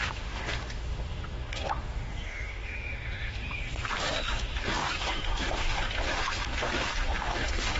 inside the pool, mariborski otok - whirl ... in pool